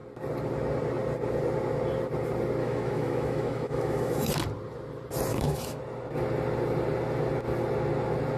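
Steady electric hum of a bathroom ventilation fan. Two sharp knocks come about four and a half and five and a half seconds in.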